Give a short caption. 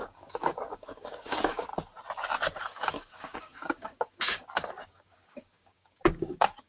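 Hands handling small computer parts and packaging on a desk: irregular clicks, knocks and rustling.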